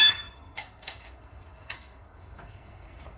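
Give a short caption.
Clicks, taps and knocks from handling a corded power tool and its cable, with no motor running.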